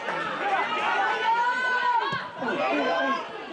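Several voices shouting and calling out over one another at a football match, with no single speaker standing out.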